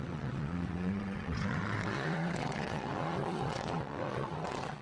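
Mercedes-AMG GT's twin-turbo V8 revving as the car pulls away at low speed, its engine note rising and falling several times.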